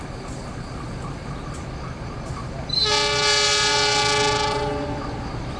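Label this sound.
train horn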